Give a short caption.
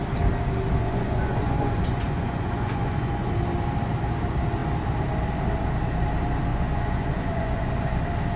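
Odakyu Odawara Line commuter train running, heard from inside a car.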